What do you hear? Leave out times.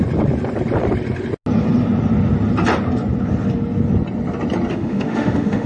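Crawler excavator's diesel engine running steadily under load while it digs and swings its bucket of soil.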